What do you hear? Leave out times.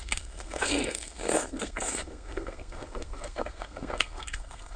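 Close-miked crisp bites and chewing of fried dough sticks (youtiao), a run of short crunchy crackles, over a steady low hum.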